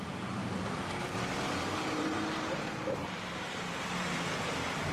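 Cars driving slowly past, engine and exhaust at low speed: a Toyota GR Supra, then an Acura Integra.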